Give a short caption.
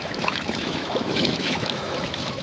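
Water splashing and dripping in small, irregular splashes as a large mirror carp is lifted and handled in a wet landing net.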